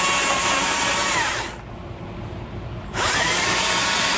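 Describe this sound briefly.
Carving chainsaw with a narrow bar running at full speed as it cuts into the wooden carving.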